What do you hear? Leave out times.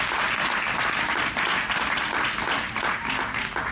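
Audience applauding.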